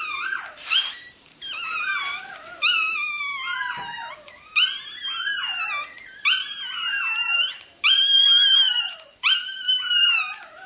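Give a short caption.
Young Russian toy terrier puppy crying.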